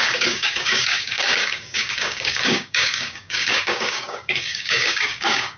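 Wire whisk stirring dry flour mix in a plastic bowl: irregular scraping strokes against the bowl, with a few sharper taps near the end.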